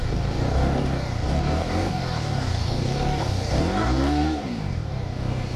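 Yamaha R15 motorcycle with an Akrapovic exhaust riding along. The engine note rises and falls twice as the throttle is opened and eased off, most strongly about four seconds in.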